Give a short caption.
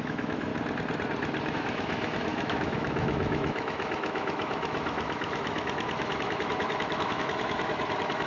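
Single-cylinder diesel engine of a Kubota RT120 walking tractor running steadily under load as its cage wheels churn a flooded paddy, a fast even chugging.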